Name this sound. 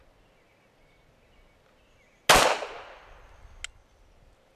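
pistol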